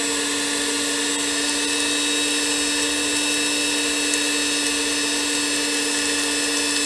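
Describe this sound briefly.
Homemade vacuum cleaner built from a hair dryer, its small fan motor running with a steady whine while the hose nozzle sucks up debris.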